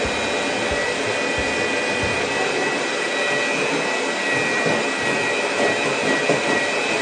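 Electric hand mixer running steadily, its motor giving a high whine as the beaters churn a mixture in a small plastic tub; it switches off near the end.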